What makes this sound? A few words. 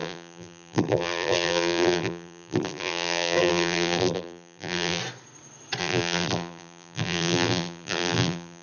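frost scraping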